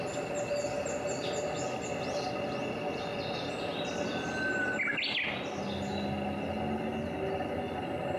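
Wild birds chirping and singing. One louder call about four and a half seconds in starts with a held whistle and ends in a quick flourish of notes.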